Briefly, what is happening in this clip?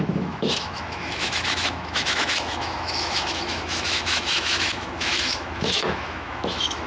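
Paper towel rubbing back and forth along wooden trim strips, wiping on an oil finish, in runs of scraping strokes. A few sharp knocks stand out.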